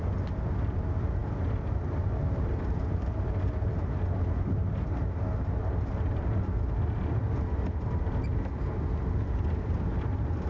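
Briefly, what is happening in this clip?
Amtrak Northeast Regional passenger train running at speed, heard from on board: a steady low rumble of wheels on rail with a few faint clicks scattered through it.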